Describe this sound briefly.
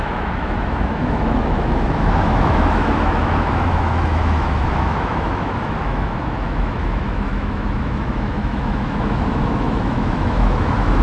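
Road traffic on a city street: a steady rumble of engines and tyres.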